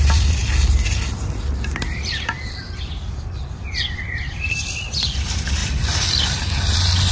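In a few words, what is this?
stone scrubbing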